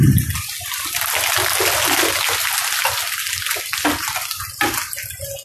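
A dull low thump at the start, then a wet hiss of rain and splashing water that swells and fades over about four seconds, with scattered drip ticks.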